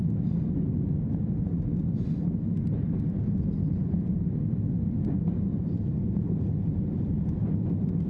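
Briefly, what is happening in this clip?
Tokyu Toyoko Line train running on the rails, heard from inside the rear cab.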